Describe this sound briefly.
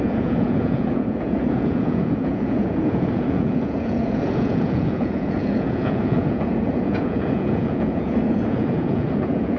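Freight train's grain hopper wagons rolling past, a steady rumble of steel wheels on the rails.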